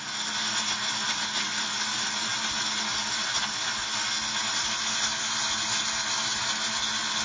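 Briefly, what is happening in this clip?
Blender motor starting suddenly and running steadily, dry-grinding peanuts, roasted chana dal and dried red chillies to a coarse powder in its glass jar.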